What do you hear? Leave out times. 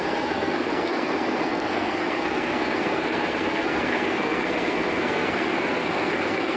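A boat's motor running steadily as the boat cruises along, an even drone with no change in speed.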